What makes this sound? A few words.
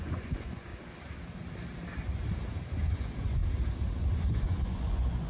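wind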